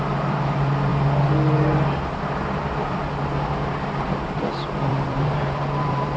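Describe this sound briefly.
Bypass pruning shears snipping thin nandina twigs: a few sharp clicks.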